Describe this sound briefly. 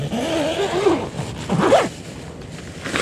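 Zipper of a two-person Decathlon tent's door being pulled open: one long wavering drag.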